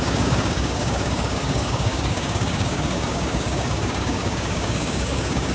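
Hydrocyclone sand-washing plant running: a steady, loud mechanical drone with a constant low hum, from the dewatering screen's vibration motors shaking the wet sand deck.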